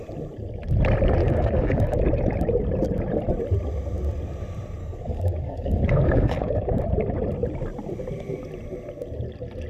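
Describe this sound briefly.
Scuba diver breathing through a regulator underwater.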